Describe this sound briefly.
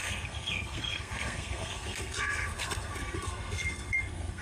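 Birds calling now and then in the background, with scattered knocks and clinks of cooking utensils over a low steady hum.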